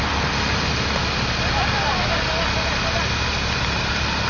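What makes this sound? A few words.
background noise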